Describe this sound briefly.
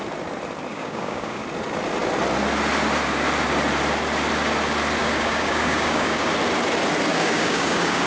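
Home-built rail trolley powered by a motorbike engine, running along the track: a steady engine drone under a loud rushing noise.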